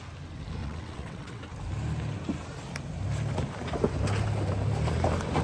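A compact pickup truck's engine running with a low rumble that gets steadily louder as it drives closer. Sharp clicks and knocks from the tyres working over rocks and snow come more often near the end.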